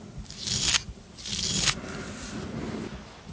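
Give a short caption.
Straight razor scraped in short strokes close to the microphone in a mock shave. The strokes come in quick irregular runs, with brief pauses between the runs.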